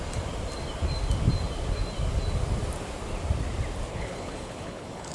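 Forest ambience: faint, short, high whistles of distant birdsong over an uneven low rumble, with a brief high buzzy trill near the end.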